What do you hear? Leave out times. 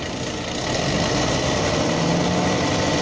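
Mercedes-Benz O305 city bus from 1985 running on its route, heard from inside: its OM407 diesel engine pulls with a steady hum over road noise, under a thin steady high whine.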